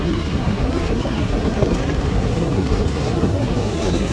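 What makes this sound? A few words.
scooter engine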